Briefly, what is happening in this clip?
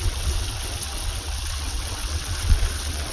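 Low, uneven rumble of wind buffeting the microphone, with a few soft knocks and a faint steady hiss.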